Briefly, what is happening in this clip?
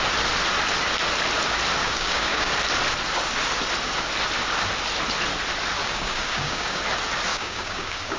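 Sardines frying in hot oil in a clay pan, a steady dense sizzle and crackle.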